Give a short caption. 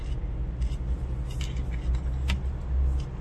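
Scattered sharp clicks.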